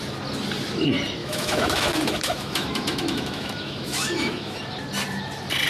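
Domestic pigeons cooing, with a quick flurry of wing flaps about one and a half seconds in and another short flutter near the end.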